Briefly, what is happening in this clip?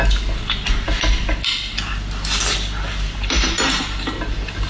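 A metal fork prodding and scraping a whole cooked lobster on a ceramic plate while the shell is handled: irregular clicks and scrapes, with a few sharper knocks.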